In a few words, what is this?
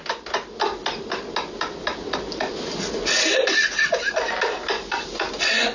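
laughter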